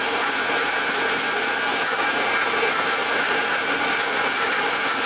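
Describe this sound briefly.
Bakery dough-kneading machine running steadily as its hook works a large bowl of dough. A constant mechanical whine made of several steady tones.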